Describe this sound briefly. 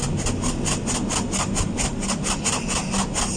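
Wire-mesh sieve being shaken over a plastic bowl while flour sifts through.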